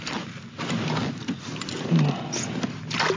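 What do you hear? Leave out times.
Water splashing and sloshing as a hooked pickerel thrashes beside a plastic kayak, with scattered knocks and clicks of gear against the hull.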